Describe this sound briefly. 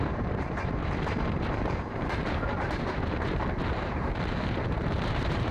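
DR1A diesel multiple unit running at speed, heard from an open window: steady rumble and rattle of the train with wind buffeting the microphone.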